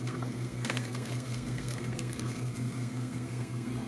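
Hands handling stencil transfer paper in a thermal tattoo stencil printer, with a few light clicks and paper sounds, over a steady, evenly pulsing low hum.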